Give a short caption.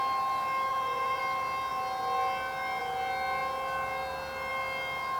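Distant outdoor warning sirens, Federal Signal 2001s and Eclipse 8s, sounding a steady tone together at several slightly different pitches during a monthly test. The siren on the close pole stays silent: it failed to activate.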